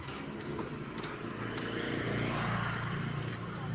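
A motor vehicle passing on the street, its engine and tyre noise swelling to a peak a little before three seconds in and then fading.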